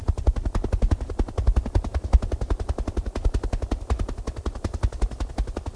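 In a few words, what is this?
thudding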